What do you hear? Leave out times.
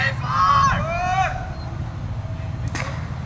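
Players on a cricket field shouting calls to each other in two spells, high-pitched and drawn-out, over a steady low rumble.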